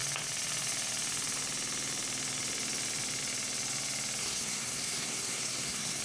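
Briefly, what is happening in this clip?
Home-made five-bellows rotary air engine of the Gnome type, the whole engine spinning on its shaft, running at about 850 to 1,070 rpm on air pressure and vacuum from a bellows pneumatic supply.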